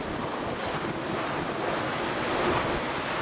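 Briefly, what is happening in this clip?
Typhoon-force wind buffeting the microphone, mixed with driving rain and spray and the rush of storm-surge waves on the waterfront. It swells and eases in gusts.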